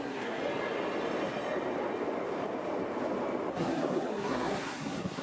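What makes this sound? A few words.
train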